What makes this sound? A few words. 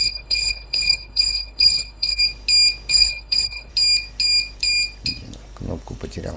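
electronic beeper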